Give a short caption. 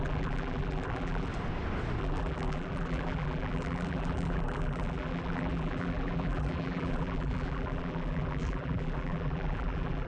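Wind buffeting the camera microphone, a steady low rumbling rush that rises and falls unevenly. A few light clicks come from climbing gear being handled.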